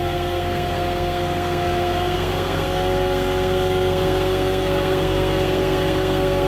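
Engine of a Moffett truck-mounted forklift running steadily as it drives with a load of lumber on its forks, heard from the operator's seat; the engine note rises a little about two and a half seconds in.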